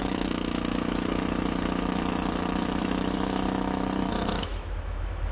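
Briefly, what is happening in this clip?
Pneumatic jackhammer chipping away the brick at a chimney top, with a loud rattling buzz.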